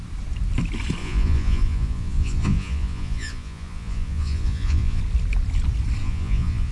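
Kayak paddle blades dipping and splashing in the water, a stroke every couple of seconds, over a constant low rumble of water and wind at the kayak.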